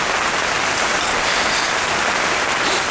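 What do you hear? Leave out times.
Steady rain falling, an even hiss.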